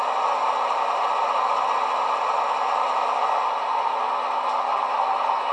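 ESU sound decoder in a Piko Rh 2016 model locomotive playing a recorded MTU diesel engine idling steadily through its small speaker, which gives a thin, tinny sound with no deep bass.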